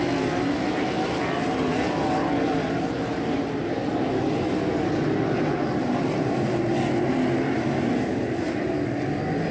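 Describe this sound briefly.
Winged 360 sprint cars' V8 engines running together on a dirt oval, a steady loud drone whose pitch rises and falls as the cars go around the track and pass by.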